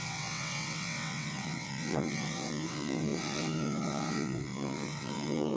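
Motorcycle engine running as the bike is ridden over a dirt track, its note shifting a couple of times with the throttle, with a brief knock about two seconds in.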